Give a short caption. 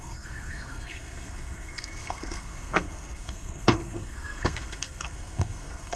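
A few short knocks and clicks of fishing gear being handled against a plastic kayak hull, over a low outdoor background.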